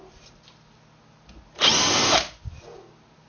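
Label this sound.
power drill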